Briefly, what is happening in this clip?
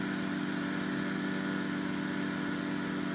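Engine-driven inflator fan running steadily at constant speed, blowing cold air into a hot air balloon envelope during cold inflation.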